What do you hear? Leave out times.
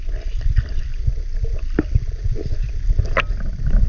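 Water gurgling and rushing around the microphone, muffled and low as on an underwater camera.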